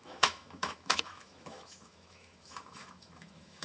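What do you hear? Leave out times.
Kitchen knife cutting and chopping beetroot on a cutting board.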